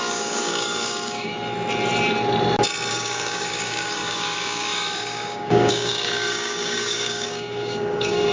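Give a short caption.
Table saw running with a steady hum and cutting wood fed across it on a crosscut sled, the sound breaking off and resuming abruptly several times.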